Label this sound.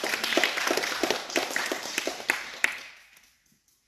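applause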